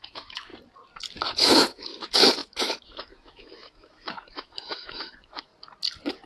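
A person eating noodles: two loud slurps about one and a half seconds in, then chewing with small wet mouth clicks, and another short slurp near the end.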